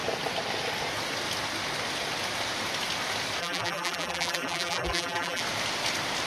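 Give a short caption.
Steady rain falling on wet ground, an even hiss with a few sharper drop ticks now and then.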